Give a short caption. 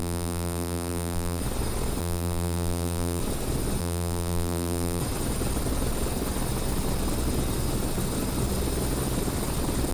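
Robinson R44 helicopter hovering low: steady beat of the two-blade main rotor over the drone of its Lycoming six-cylinder piston engine, with a thin high whine above.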